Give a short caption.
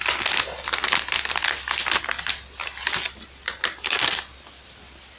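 Thin plastic packaging bag of a WARS hygiene kit crinkling and rustling in quick, irregular crackles as it is handled and opened by hand.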